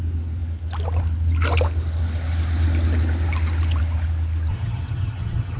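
Small waves lapping gently at a shoreline as the tide comes in, with a couple of brief splashes about a half and one and a half seconds in, over a steady low rumble.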